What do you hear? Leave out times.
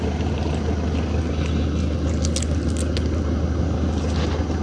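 Small boat's engine running steadily at low speed.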